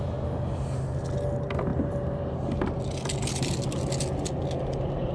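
A hooked spotted seatrout splashing and thrashing at the water's surface as it is lifted beside a kayak, heard as a scatter of short splashes and knocks over a steady low hum.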